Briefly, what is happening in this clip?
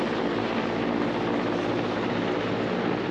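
Helicopter flying past overhead, its rotor and engine noise steady and loud.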